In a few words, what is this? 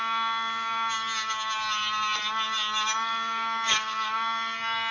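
mini drill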